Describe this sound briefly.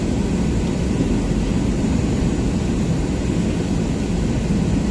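Steady low rumble of an airliner's cabin noise, engines and rushing airflow heard from inside the cabin, as the plane descends toward landing.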